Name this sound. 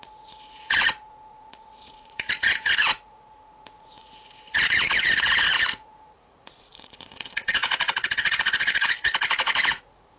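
electric arc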